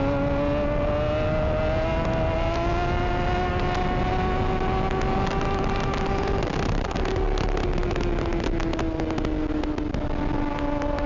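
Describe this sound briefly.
Kawasaki Ninja ZX-10R's inline-four engine heard from the rider's seat, pulling up through the gears.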